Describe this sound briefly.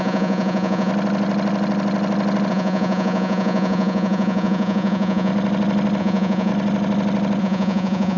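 Yanmar SC30N-TF marine reciprocating air compressor running steadily with a rapid, even beat.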